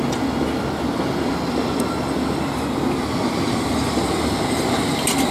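London Underground S8 Stock train running into the platform on the Metropolitan line, a steady rumble of wheels on the track. A few sharp clicks come near the end.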